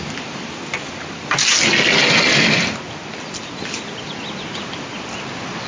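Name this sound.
leaves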